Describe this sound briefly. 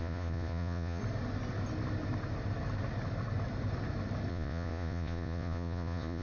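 Steady low rumble and hiss from a gas stove with a pot of soup boiling on it.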